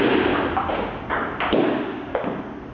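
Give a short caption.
Table tennis rally: the ball clicking off paddles and the table in a quick run of sharp hits.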